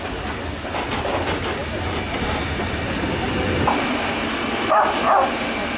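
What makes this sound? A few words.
steam locomotive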